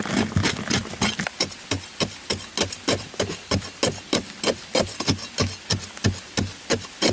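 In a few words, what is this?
digging tool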